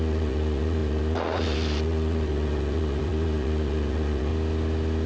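Cessna 172 Skyhawk's piston engine and propeller droning steadily in cruise, heard from inside the cabin. A brief rustling noise sounds about one and a half seconds in.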